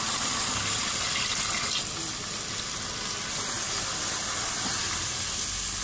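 Hot water poured into a pot of browned, sizzling beef and spices, splashing and gushing into the pot; the pour stops about one and a half seconds in, and the pot carries on bubbling.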